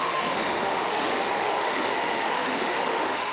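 Kintetsu Minami-Osaka Line electric train passing close by, its wheels rumbling and clattering on the rails over a faint whine that falls slightly in pitch. The noise drops away near the end as the last car passes.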